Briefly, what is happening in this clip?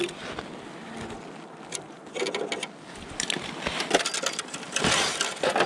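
Handling noise from hand-lining a tip-up on the ice: snowsuit rustling and gloved hands working the line.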